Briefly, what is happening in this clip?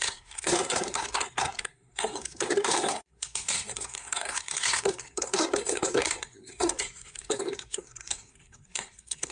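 Thin plates of dry soap snapped and crushed between the fingers.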